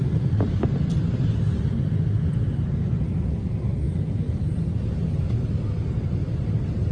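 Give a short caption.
Steady low rumble of cabin noise inside a jet airliner, its engines and the rush of air over the fuselage, heard from a window seat during the approach.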